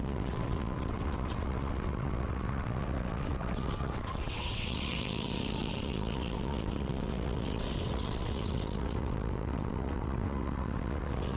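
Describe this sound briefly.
Go-kart engine running hard on a lap, its pitch dipping and rising, with several short bursts of tyre squeal.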